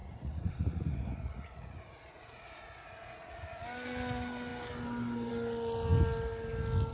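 Small electric motor and propeller of a foam-board RC plane in flight, a steady whine that shifts pitch a few times. Low rumbling bumps on the microphone near the start and twice near the end are the loudest sounds.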